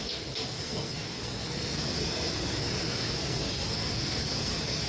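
Steady roar of a commercial gas wok burner at full flame, with a few quick metal clinks of the ladle against the wok in the first half-second.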